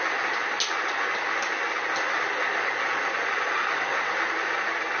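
The small electric motor of a toy pottery wheel running steadily, whirring as it spins wet clay under the potter's hands. A few sharp clicks come in the first couple of seconds, the loudest about a second in.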